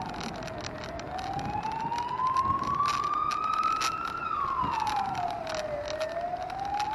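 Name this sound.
siren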